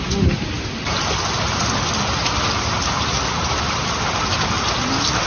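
Steady rain falling, starting abruptly about half a second in as an even hiss with fine patter.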